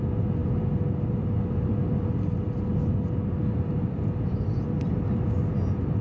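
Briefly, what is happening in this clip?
Steady airliner cabin noise on approach to landing: a rumble of engines and airflow heard from a window seat, with a steady hum running through it.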